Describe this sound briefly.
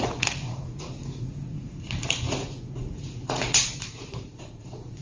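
Fluffy slime being squeezed and stretched by hand, giving scattered soft crackles and squelchy pops with quiet gaps between.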